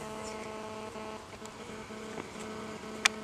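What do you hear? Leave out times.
A faint, steady buzzing hum holding one pitch throughout.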